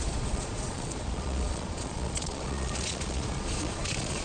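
Two hens dust bathing in loose dry soil: short scratchy rustles of feathers and dirt as they wriggle and flick soil over themselves, coming in little clusters, the busiest about two and three seconds in and again near the end as one hen shakes her wings.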